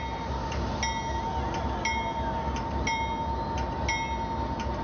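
Diesel locomotive's bell clanging about once a second over the low rumble of the engine, with a steady high whine underneath, as the train gets ready to depart.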